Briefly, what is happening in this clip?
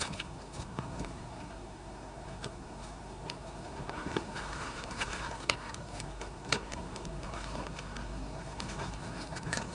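Oracle cards being shuffled and dealt onto a cloth-covered table.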